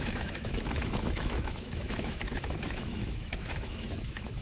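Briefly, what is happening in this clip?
Mountain bike riding fast down a rough dirt trail: tyres running over dirt and roots and the bike rattling and knocking over bumps, with constant wind rumble on the camera microphone.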